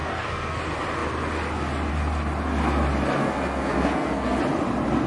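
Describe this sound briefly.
Lockheed C-130 Hercules' four turboprop engines at takeoff power during the takeoff roll, growing steadily louder as the aircraft comes nearer.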